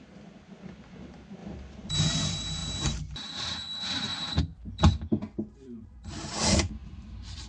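A small power tool runs in two short bursts of about a second each with a steady high whine, while a fitting is mounted inside a fibreglass boat console. Several sharp knocks and a brief scrape of handling follow.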